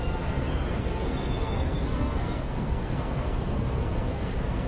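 Steady ambient roar of a large airport terminal hall, heaviest in the low end, with a few faint tones near the start.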